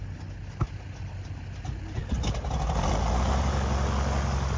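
An engine running steadily, with a sharp click about half a second in, then growing louder and harsher about two and a half seconds in as it is given more power.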